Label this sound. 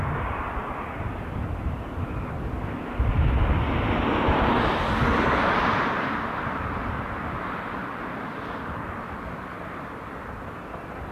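steam train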